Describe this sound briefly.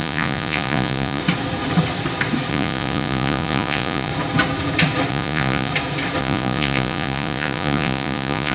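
Miele PT 5136 tumble dryer running in its drying phase: a steady hum from the turning drum and motor, with irregular light clicks and knocks.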